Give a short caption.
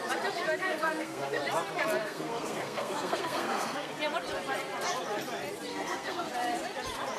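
Crowd chatter: many people talking at once in a steady, overlapping babble of voices.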